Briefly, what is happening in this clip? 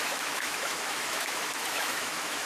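Shallow mountain stream running over rocks: a steady rush of water with a scattering of short splashes and plops.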